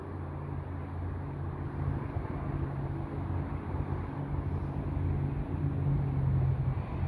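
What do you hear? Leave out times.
Motorcycle engines running at low speed across the lot, a steady low engine hum whose pitch shifts slightly, with wind on the microphone.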